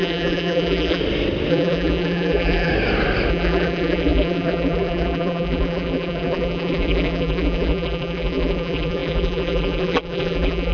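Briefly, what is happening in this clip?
Go-kart engine running hard, heard close up from the driver's seat.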